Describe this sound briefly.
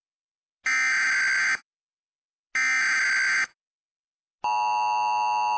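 Emergency Alert System header.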